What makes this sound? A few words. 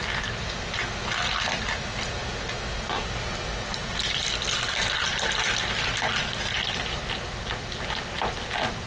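liquid pouring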